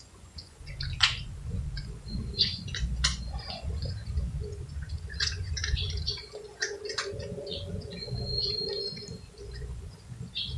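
Cats chewing dry kibble: faint, irregular crisp crunches and clicks.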